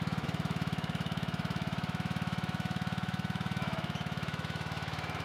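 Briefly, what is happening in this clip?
Engine of a small John Deere compactor roller running steadily with a fast, even pulsing beat as the roller drives along.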